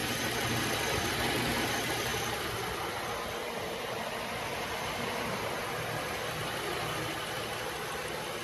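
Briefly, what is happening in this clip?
Ford 6.8-litre V10 gas engine idling steadily with the hood open.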